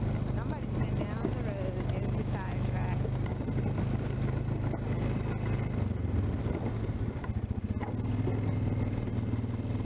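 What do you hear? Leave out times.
Polaris Sportsman 500 ATV's single-cylinder four-stroke engine running steadily while the quad is driven along, heard from on board.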